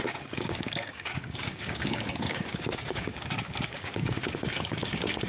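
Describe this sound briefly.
Bicycle rattling and clattering as it rides over a rough, stony dirt track: a dense, uneven run of clicks and knocks.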